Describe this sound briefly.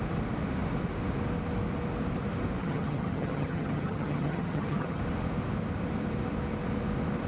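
Jet airliner cabin noise on landing: a steady engine hum with a steady tone.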